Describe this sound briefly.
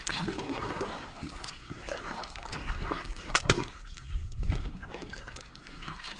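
Kayak paddling: water dripping and trickling off the paddle blades with small splashes at each stroke.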